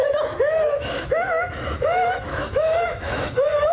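A young woman crying for joy in short, high-pitched wails that rise and fall, about two a second, with breaths between.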